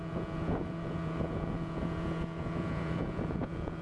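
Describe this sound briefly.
Small boat's outboard motor running steadily at one speed while under way, with wind noise on the microphone.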